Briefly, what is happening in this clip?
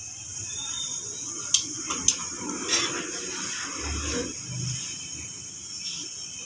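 Cooking handling sounds at a griddle making roti: a few sharp clicks and knocks of metal tongs and utensils against the pan, and a rustle of dough being handled, over a steady chirr of crickets.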